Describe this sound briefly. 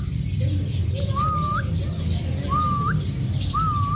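Birds whistling in clear repeated notes.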